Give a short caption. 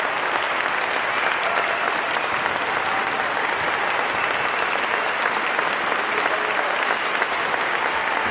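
A large audience applauding steadily as a standing ovation, a dense, even clatter of many hands clapping.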